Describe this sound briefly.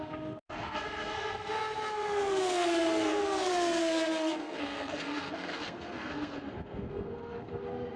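Formula Renault 2.0 single-seater race cars' four-cylinder engines at high revs, heard from trackside across several cut-together clips. The engine note glides down and steps up as the cars pass, brake and change gear.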